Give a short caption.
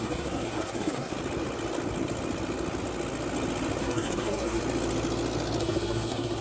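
Diesel engines of a wheeled excavator and a dump truck running steadily while the excavator swings and dumps garbage into the truck bed.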